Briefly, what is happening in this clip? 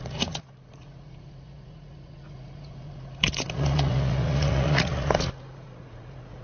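A car engine idling with a steady low hum while its tyre rolls over and crushes small plastic toys and objects.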